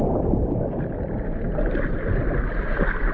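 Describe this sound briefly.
Sea water sloshing and splashing close around a surfboard as it is paddled by hand: a steady wash of water with fine splashes.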